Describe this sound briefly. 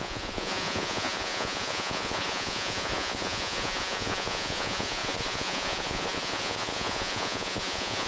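Steady rainstorm: rain pouring down in a constant hiss.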